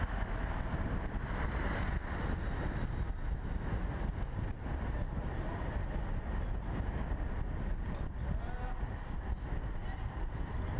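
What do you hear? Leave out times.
Wind rushing over a helmet-mounted camera's microphone on a moving road bike: a steady, loud rumble.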